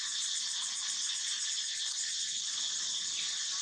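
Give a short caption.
Steady, high-pitched chorus of insects with a fast pulsing trill.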